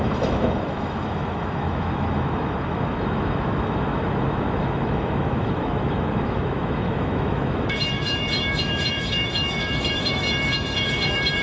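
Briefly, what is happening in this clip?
Amtrak bilevel Superliner passenger train rolling on the rails, a steady rumble throughout.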